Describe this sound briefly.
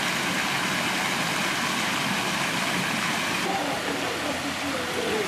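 Fountain water jets splashing steadily into a stone basin.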